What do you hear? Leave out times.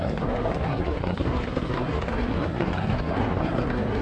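Steady wind rush over the microphone of a camera mounted on a moving motorcycle, mixed with the motorcycle's engine and road noise.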